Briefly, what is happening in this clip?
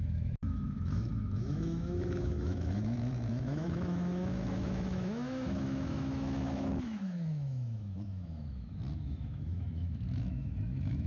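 Drag racing car accelerating hard down the strip, its engine pitch climbing in steps through several gear changes.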